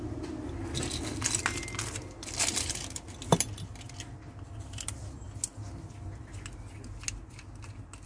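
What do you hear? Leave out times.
Keys and metal key rings jangling and clicking as a remote fob on a keyring is handled, with a few sharp clicks.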